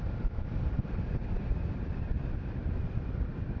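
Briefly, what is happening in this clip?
Motorcycle running along the road with heavy wind rush over the camera microphone.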